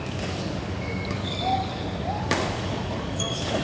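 Badminton rally in a large hall: rackets striking a shuttlecock with several sharp cracks, the first about halfway through, amid short squeaks of court shoes on the floor and a steady low hum.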